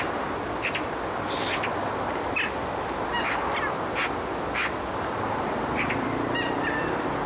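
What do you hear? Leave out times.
Waterbirds calling across a lake.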